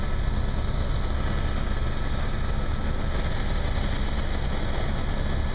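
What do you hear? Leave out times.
Helicopter cabin noise in flight: the steady drone of the rotor and engine heard from inside the cabin, with a faint high whine on top.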